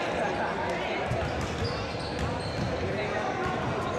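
Basketballs bouncing on a hardwood gym floor during warmup drills, many irregular thumps, over a steady babble of voices.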